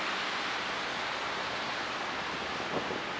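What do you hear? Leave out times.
Steady city road-traffic noise from idling and passing vehicles.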